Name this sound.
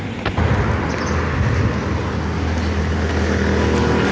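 motorcycle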